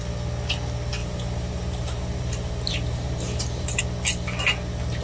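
Light clicks and taps of chopsticks and spoons against bowls and pots during a meal, with a few sharper clicks about four seconds in, over a low steady hum.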